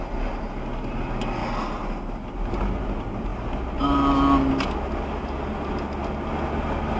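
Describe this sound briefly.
Steady road and engine noise of a moving car, heard from the dashcam.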